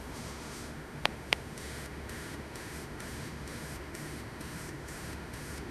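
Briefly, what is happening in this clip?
Aerosol can of epoxy spray paint hissing as black paint is sprayed onto a motorcycle shock's coil spring.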